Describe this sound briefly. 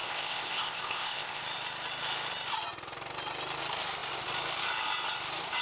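Homemade stump grinder built from a lawn edger: its Briggs & Stratton 4.5 hp vertical-shaft engine runs under load while the 10-inch carbide-tipped saw blade grinds into a hard mulberry stump.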